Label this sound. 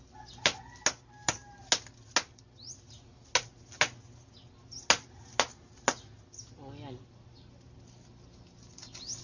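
ice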